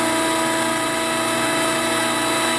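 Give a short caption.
Table-mounted router running at a steady high whine as the box corner is fed past the bit in a tenon jig to cut a key slot.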